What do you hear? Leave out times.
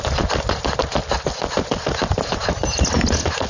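Hiker's footsteps on a mountain road.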